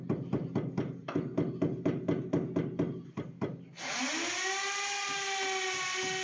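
Fast, regular tapping, about five strikes a second, during moulding installation work; about three and a half seconds in, a power tool motor spins up with a quick rise in pitch and then runs at a steady whine.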